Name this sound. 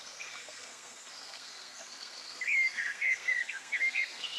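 bird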